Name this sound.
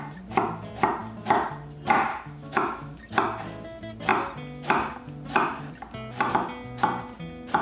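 knife chopping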